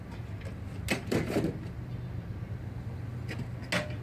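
A few short, sharp knocks and clicks of hard objects being handled, the loudest about one and a half seconds in and another near the end, over a steady low hum.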